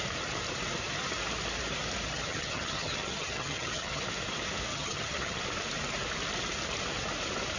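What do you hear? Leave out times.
Steady rain falling, a dense even hiss without a break.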